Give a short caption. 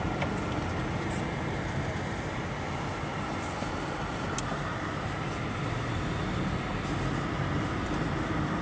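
Car driving along a snow-packed road: steady engine and tyre noise at an even level, with a few faint clicks.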